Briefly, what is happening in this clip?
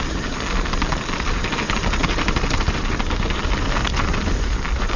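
Wind buffeting the microphone at speed, with mountain-bike tyres rolling over a dirt trail and the bike rattling over bumps in many small clicks.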